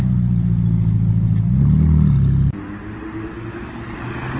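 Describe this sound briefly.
Sports car engines in a run of edited clips: first a red Ferrari's engine loud at close range.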